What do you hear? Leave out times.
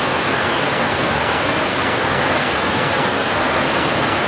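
Heavy rain pouring down in an intense thunderstorm downpour, a steady, even hiss that does not let up.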